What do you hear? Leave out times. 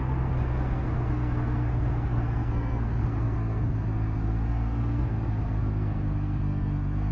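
Can-Am Ryker three-wheeler's engine running on the move, heard from on board.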